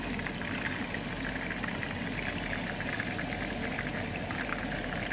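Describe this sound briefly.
Meat frying in hot oil in a nonstick pan: a steady, dense sizzle with fine crackling.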